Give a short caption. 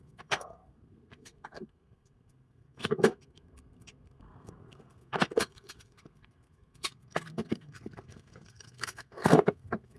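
Irregular sharp clicks, taps and short scrapes of small metal and plastic pieces being handled, from a 1:24 die-cast model car being worked on by hand.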